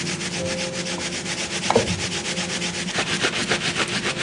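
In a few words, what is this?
grater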